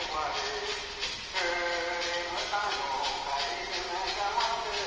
theater play about old ethnographic phonograph recordings
(amazonas - eine phonographische anstrengung)